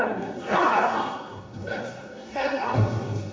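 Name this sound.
voice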